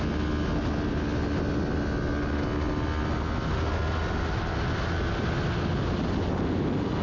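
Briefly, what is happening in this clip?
Kawasaki Ninja 400's parallel-twin engine running at high revs under hard acceleration.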